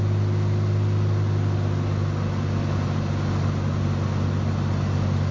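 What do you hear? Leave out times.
Single-engine light aircraft's piston engine droning steadily at reduced power on approach.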